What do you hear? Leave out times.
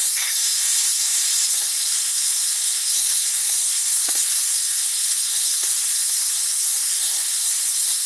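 Scattered knocks and clinks of cooking work.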